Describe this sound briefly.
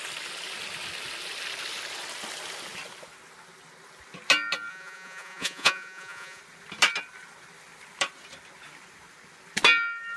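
Creek water splashing and swirling while a plastic gold pan is worked in shallow water.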